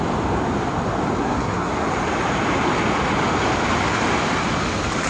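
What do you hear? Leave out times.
Ocean waves breaking and washing through the shallow surf, a steady rushing noise, with wind on the microphone.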